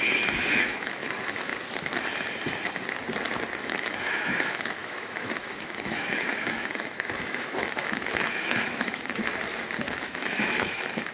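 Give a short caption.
Light rain pattering steadily, full of fine drop ticks.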